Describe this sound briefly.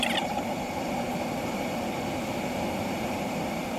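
Steady rush of airflow around a glider's cockpit canopy in flight.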